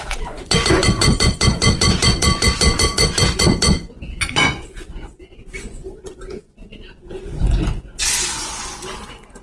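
A utensil beating an egg mixture in a bowl: quick, evenly spaced clinks against the bowl that ring, about five or six a second for three seconds, then one single clink. About a second-long hiss comes near the end.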